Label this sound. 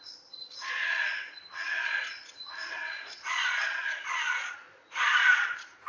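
crow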